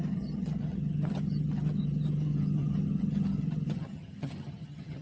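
Lion growling low and rough for about four seconds before it stops; faint scattered ticks follow.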